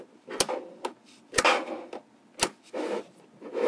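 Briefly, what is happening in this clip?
Small magnetic balls rasping and clattering against one another as sheets of them are pressed and folded together by hand, in short separate bursts with sharp clicks between as balls snap into place.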